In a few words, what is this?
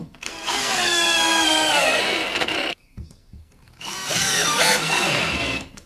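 cordless drill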